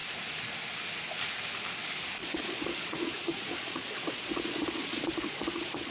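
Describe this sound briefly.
Onions frying in oil in a cooking pan, a steady sizzling hiss.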